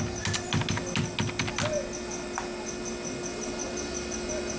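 Computer keyboard keystrokes typing a phone number: a quick run of about a dozen key presses over the first two seconds, one more a little later, then only a steady faint hum.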